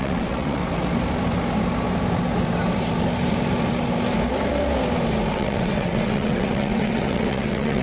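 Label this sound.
paver engine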